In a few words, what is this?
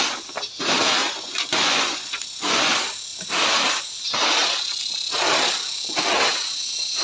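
scraping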